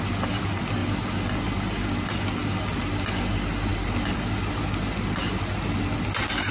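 Thickening cream sauce simmering in a pan, bubbles popping with a soft tick about once a second over a steady low hum, then a quick run of sharper clicks near the end.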